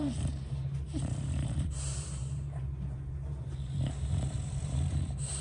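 English bulldog snoring in its sleep: a steady low rumble, with a hissing breath about one and a half seconds in and another near the end.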